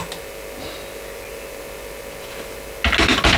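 Computer keyboard typing: one faint keystroke about a third of half a second in, then near silence, then a quick run of several keystrokes near the end.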